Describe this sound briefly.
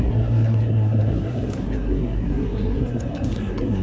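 Low, steady rumble of a car's engine and road noise heard inside the cabin.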